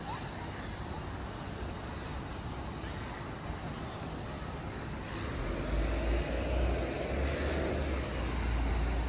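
City street traffic noise. About five and a half seconds in, a louder low rumble builds as a heavy vehicle goes by close.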